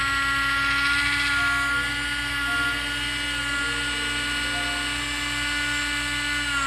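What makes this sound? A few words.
electric fishing reel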